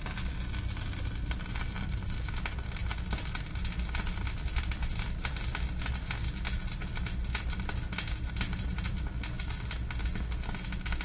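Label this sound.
frying food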